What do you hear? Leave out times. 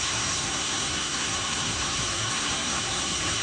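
Large vertical band saw running steadily as boards are fed through it: an even, loud hiss with a few faint steady tones in it and no breaks.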